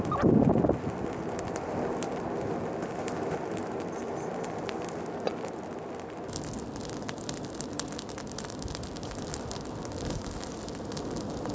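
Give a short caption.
A brush and branch fire in a fire pit crackling steadily with many small pops.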